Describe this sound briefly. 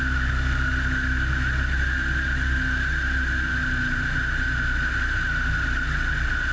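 De Havilland Tiger Moth biplane's engine and propeller running steadily in flight, a constant drone with a steady high whine over it.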